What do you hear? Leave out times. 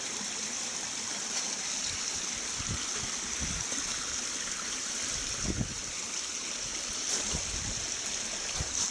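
Small snow-melt brook babbling and trickling, a steady rush of running water. A few low thumps break in now and then.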